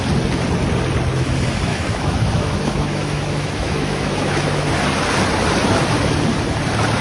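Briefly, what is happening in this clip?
Sea swell surging and breaking on a rocky shore, with wind buffeting the microphone.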